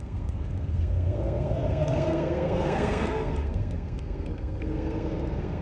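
A motor vehicle passing by: its engine and road noise swell to a peak about two and a half seconds in and then fade away.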